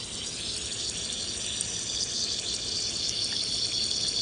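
A small piece of lithium fizzing on the surface of water as it reacts and gives off hydrogen bubbles: a faint, steady high hiss that grows slightly louder.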